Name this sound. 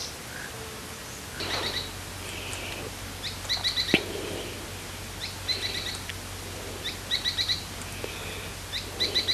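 bird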